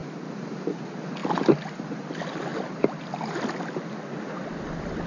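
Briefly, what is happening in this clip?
Shallow river running steadily over stones.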